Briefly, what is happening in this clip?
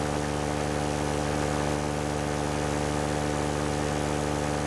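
Paramotor engine and propeller running at a steady, unchanging throttle in flight, a constant loud drone with a high noise of air over it.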